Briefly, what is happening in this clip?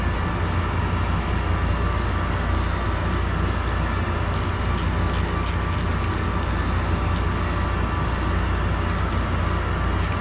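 Steady hum of condenser water pumps and their motors running.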